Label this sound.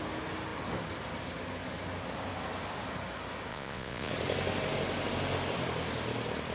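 car engine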